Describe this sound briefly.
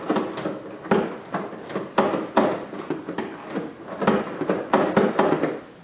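Hands working at a car's plastic front bumper cover, fender and headlight area: irregular knocks, clicks and scraping.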